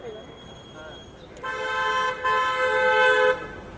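Car horn honking twice, about one and a half seconds in: a short blast, then a longer one lasting about a second.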